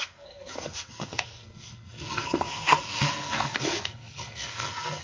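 Cardboard box packed with packaged sample products being handled and lifted: continuous rustling and scraping, loudest in the second half, with scattered light knocks of the items shifting inside.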